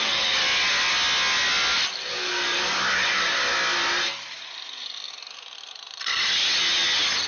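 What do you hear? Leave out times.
Angle grinder with a cutoff wheel cutting through the steel wall of an old oil tank: a loud, steady grinding with a high whine.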